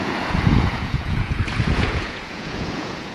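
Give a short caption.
Small waves washing onto the shore.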